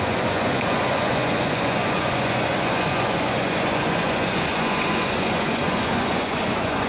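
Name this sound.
vehicle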